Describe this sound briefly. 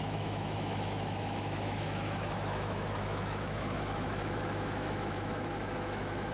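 Cessna 172's piston engine and propeller droning steadily in cruise, heard inside the cabin.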